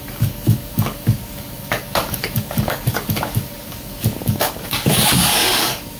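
A cat's paws bumping and thumping on a carpeted cat tree, a dozen or so irregular soft knocks, then one short hiss about four and a half seconds in, as the cat on top warns off another cat sheltering in the condo below.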